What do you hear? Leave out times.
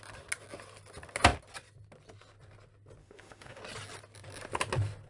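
An action figure's blister package being opened by hand: tape peeling, cardboard tearing and a plastic tray crinkling, with irregular clicks and knocks.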